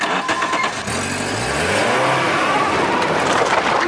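A motor vehicle engine, revving up with a rising pitch about a second in, then running steadily and loudly.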